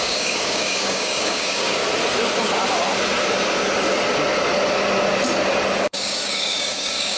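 Heat-shrink tunnel running: a steady rushing noise from its hot-air blowers and mesh belt conveyor, with a low hum underneath. The noise breaks off for an instant about two-thirds of the way through, then resumes.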